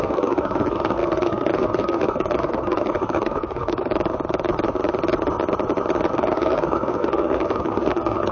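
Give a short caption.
Motorcycle engine running steadily while riding along at an even pace, with wind noise on the microphone.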